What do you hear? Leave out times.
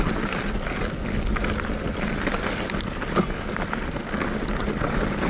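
2021 Giant Reign Advanced Pro 29 mountain bike rolling over a dirt and rock singletrack: steady tyre noise with rattles and a few sharp clicks, and wind rushing over the camera microphone.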